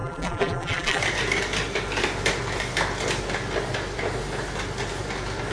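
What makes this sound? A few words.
whiteboard eraser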